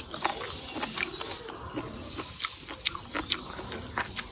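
Close-up chewing of a mouthful of rice noodles, with wet smacking and clicking mouth sounds at irregular intervals, several a second.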